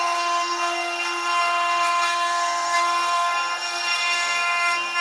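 DeWalt 20V MAX XR cordless compact router running steadily, its bit cutting a hinge mortise in wood; a steady high whine.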